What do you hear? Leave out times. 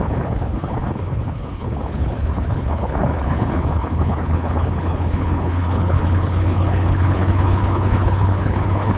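Motor vehicle engine running steadily with road noise as it travels along a bridge roadway.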